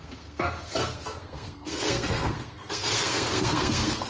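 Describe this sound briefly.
Cardboard box and packaging rubbing and rustling as a new pressure cooker is handled and lifted out, with occasional knocks and the crinkle of the plastic wrapping around its lid.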